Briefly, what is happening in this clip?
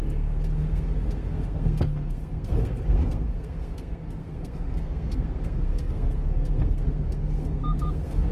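Engine and road noise of a 1-ton refrigerated box truck on the move: a steady low engine drone over tyre and road noise.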